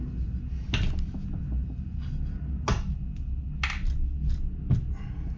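Metal engine parts clinking and knocking as the split crankcase of a Kawasaki Ninja 400 engine is handled and set down on a workbench: about four sharp clinks over a low steady hum.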